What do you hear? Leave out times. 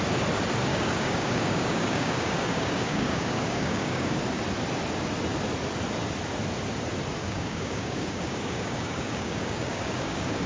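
Manojlovac waterfalls on the Krka river.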